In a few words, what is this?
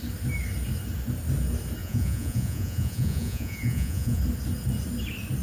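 insect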